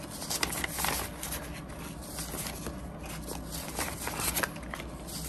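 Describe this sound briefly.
A stack of paper banknotes being thumbed through and counted by hand: irregular rustling and flicking of the bills.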